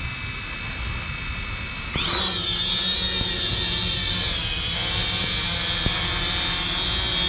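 Holy Stone HS110G quadcopter's motors and propellers whining: a steady whine of several tones at spin-up, which jumps sharply in pitch about two seconds in as the drone throttles up and lifts off. The whine then holds steady at the higher pitch while it hovers.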